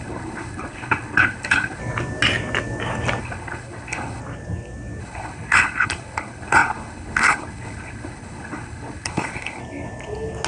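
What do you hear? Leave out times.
A person eating with a spoon: chewing and mouth smacks, with scattered sharp clicks and taps of the spoon against a ceramic plate and a plastic bowl.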